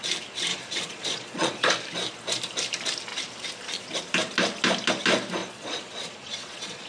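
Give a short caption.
A fish scale remover scraping the scales off an arakabu (marbled rockfish) in rapid strokes that come in bursts. Running tap water splashes into a stainless-steel sink throughout.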